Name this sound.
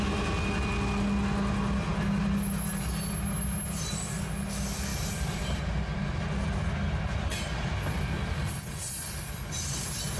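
freight train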